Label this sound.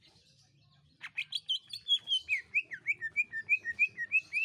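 leafbird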